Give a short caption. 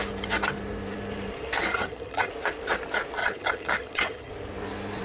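Kitchen knife cutting raw plantain on a wooden cutting board.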